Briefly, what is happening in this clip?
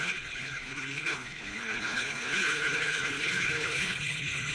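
Motocross dirt bike engine heard up close from the bike itself, revving up and dropping back over and over as the rider accelerates, shifts and slows through the track's straights and turns.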